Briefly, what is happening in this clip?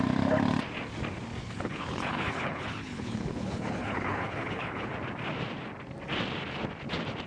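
1994 Dodge Caravan minivan's engine running as it drives along a dirt track, with wind buffeting the microphone.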